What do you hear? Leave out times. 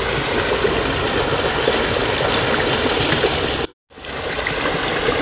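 Water flowing fast down a narrow stone-lined channel, a steady rushing sound.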